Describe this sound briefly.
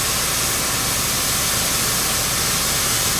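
Excavator-mounted vibroflot (vibro replacement stone-column probe) running as it sinks into the ground, together with the excavator's engine: a steady noisy machine sound with a faint steady whine, growing slowly louder.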